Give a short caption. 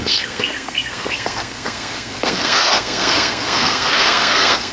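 Small birds chirping, a run of short repeated high calls, with a few low knocks.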